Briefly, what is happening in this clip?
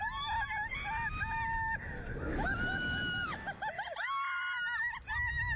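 Women riders on a Slingshot reverse-bungee ride screaming as it flings them into the air, long high-pitched screams one after another, one of them a drawn-out "oh my god". Wind rumbles on the microphone underneath.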